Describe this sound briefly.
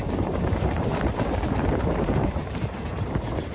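Passenger train running along the track, heard from an open carriage doorway.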